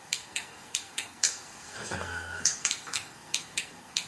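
Turn-signal flasher relay of a 1985 Honda VF500F's 12 V electrical system clicking steadily, about two to three clicks a second, as the blinkers flash: the rebuilt turn-signal circuit is working.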